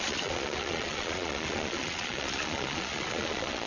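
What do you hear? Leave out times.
Small waves breaking and washing up the beach: a steady rush of surf that swells louder now and then.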